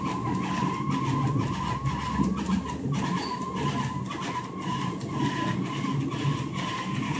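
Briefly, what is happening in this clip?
Turntable stretch wrapper running, its turntable rotating the pallet while 18-inch 80-gauge blue stretch film is drawn off the roll under brake tension alone, with no pre-stretch head. It gives a steady wavering whine over a low rumble.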